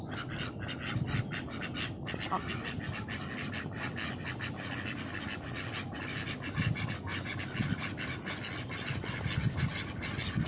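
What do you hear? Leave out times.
A flock of domestic ducks quacking softly in short, scattered low calls as they forage, over a fast, even, high-pitched pulsing in the background.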